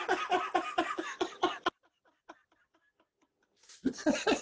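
People laughing heartily over a video call in a run of quick rhythmic bursts. The laughter cuts off suddenly just under two seconds in, goes near silent for about two seconds, then resumes with breathy gasps near the end.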